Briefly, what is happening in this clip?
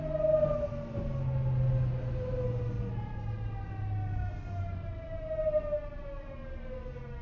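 Whine from the Hitachi GTO-thyristor VVVF inverter and traction motors of a Tokyu 9000 series electric train under braking. The tone falls in two long downward glides as the train slows, over a low rumble of wheels on rail.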